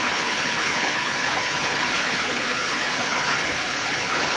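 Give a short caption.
Reverse-osmosis water plant machinery running at full flow: a steady rushing hiss with faint high whining tones, even in level throughout and without distinct pulses.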